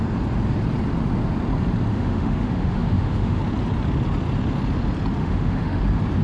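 Steady low rumble of road traffic, an even wash of noise with no single vehicle standing out.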